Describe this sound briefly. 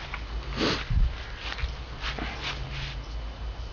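Footsteps and rustling from someone walking with a handheld camera: a few scattered short steps.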